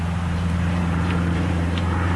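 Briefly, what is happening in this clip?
Steady low mechanical hum.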